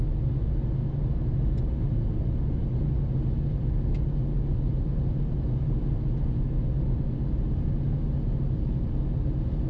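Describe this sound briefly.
Jeep Wrangler cruising at steady highway speed: a continuous low drone of engine and road noise that holds level throughout.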